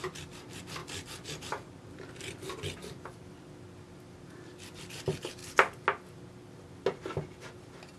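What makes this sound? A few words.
knife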